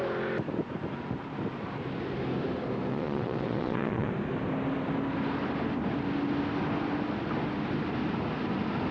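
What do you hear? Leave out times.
BMW M3 and M5 engines at a stoplight, revving in short blips.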